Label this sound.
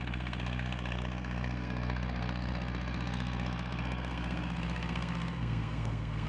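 tractor engine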